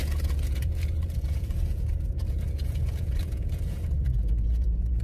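Car running: a steady low rumble that shifts slightly lower in pitch about four seconds in.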